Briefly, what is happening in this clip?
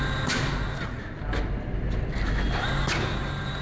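PU shoe sole pouring machine with its rotary mold conveyor running: a steady mechanical hum and whine broken by sharp metallic clacks, about nine of them at uneven intervals.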